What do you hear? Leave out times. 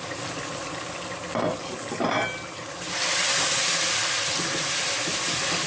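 Onions and spices frying in hot oil in a clay pot.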